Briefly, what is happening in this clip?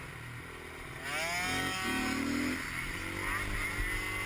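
Husqvarna 510 SMR supermoto's single-cylinder four-stroke engine heard from on board, revving up through the gears and easing off into corners again and again, its pitch rising and dropping back.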